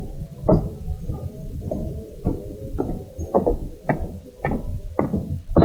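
Footsteps on a hiking trail, faint and even at about two steps a second, with one heavier step near the end.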